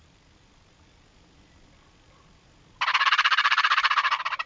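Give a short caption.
A run of about fourteen evenly spaced turkey yelps, getting louder.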